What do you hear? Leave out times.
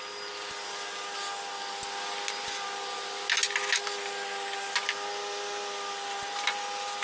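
Glued wooden blocks being handled and pressed together, with scattered knocks and clicks.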